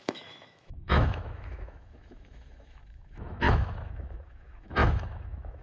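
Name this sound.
rifle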